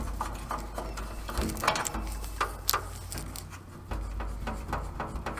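Light, irregular clicks and taps of brass refrigerant hose fittings being handled and unscrewed at an air conditioner's service valves, with a faint low rumble underneath.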